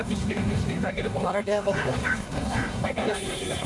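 A woman talking, over a steady low rumble of outdoor market and traffic noise.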